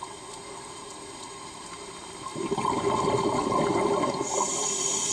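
Scuba diver breathing through a regulator underwater: a rush of exhaled bubbles starting about two and a half seconds in, then the hiss of an inhalation through the regulator near the end.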